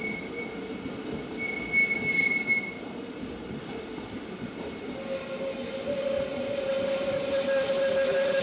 der Bernina fährt fast durch die Osteria
Poschiavo, Switzerland, 19 July 2011, 15:25